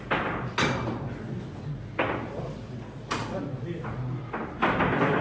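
Hard clacks of billiard balls striking each other and the cushions, several sharp knocks a second or two apart, amid voices in the room.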